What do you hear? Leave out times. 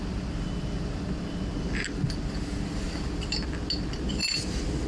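A few light clicks and metallic clinks as the metal bowl of a Yanmar marine diesel's fine fuel filter is unscrewed and lifted off.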